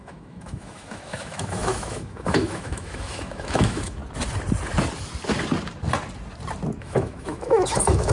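Cardboard parcels being pulled from the back of a van and set down on the road: a string of knocks and thumps with scraping and rustling of cardboard.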